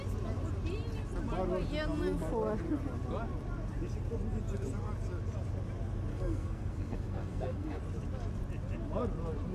Minsk, Zhdanovichi market - Morozhenoe
An icecream vendor roaming around the 'Fields of Wonder' (Поля чудес) at Zhdanovichi market